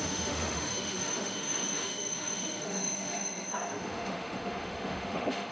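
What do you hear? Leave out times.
Streetcar wheels squealing on a curve.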